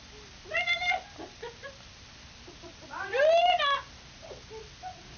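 Puppy whining behind a baby gate: a short high whine about half a second in, then a longer, louder one that rises and falls in pitch around the middle.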